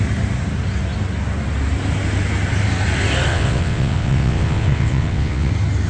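Honda Brio's four-cylinder engine running at low speed through a new aftermarket exhaust (racing downpipe and front pipe with an HKS bolt-on muffler), a steady low exhaust rumble as the car creeps and holds.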